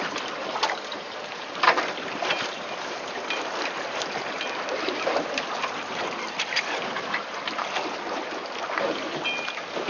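Water lapping and sloshing against the hull of a fishing boat drifting with its engine off, a steady wash with scattered small slaps and clicks. A short high tone sounds near the end.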